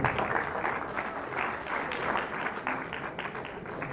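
Audience applauding, a dense patter of many hands clapping that runs steadily.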